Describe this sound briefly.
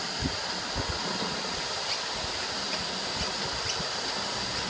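Gauge 1 live-steam model of a Union Pacific FEF 4-8-4 (Aster kit) standing under steam and hissing faintly and steadily, with a few faint ticks.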